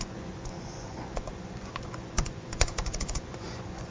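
Laptop keyboard being typed on: faint, scattered keystrokes, then a quicker run of several keys in the second half.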